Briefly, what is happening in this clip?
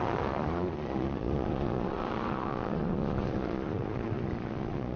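A pickup truck's engine revving with tyres squealing as it speeds along the street.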